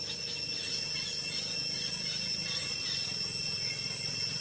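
Steady forest ambience: a continuous high-pitched insect drone over a low, steady hum, with a few faint short chirps in the first second or two.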